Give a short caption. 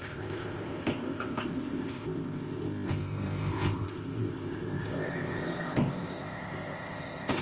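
Electric juicer motor running while pineapple and other produce are fed in and ground. Its hum rises and falls in pitch as the motor slows under each load and speeds up again.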